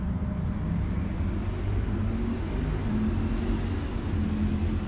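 Steady low rumble of a motor vehicle's engine, a little louder around the middle.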